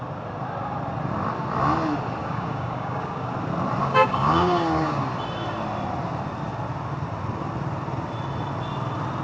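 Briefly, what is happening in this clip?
Motorcycles running in a group ride, with steady engine and road noise throughout.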